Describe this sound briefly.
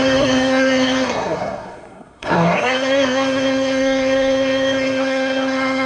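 Electric blender running in two bursts.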